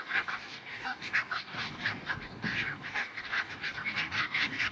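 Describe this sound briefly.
A flock of barnacle geese calling continuously, many short honks overlapping into a steady chorus.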